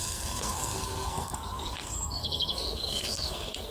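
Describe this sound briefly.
Outdoor ambience with songbirds calling.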